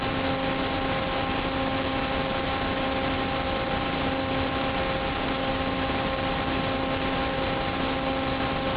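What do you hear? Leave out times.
Steady hiss with a constant electrical hum and a stack of unwavering whine tones, unchanging throughout: the static of an analog FPV video link's audio channel.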